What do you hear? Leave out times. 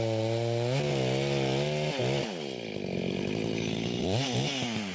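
Echo CS-590 Timberwolf two-stroke chainsaw with its muffler baffle removed (muffler mod), cutting through a stump under load at a steady high pitch.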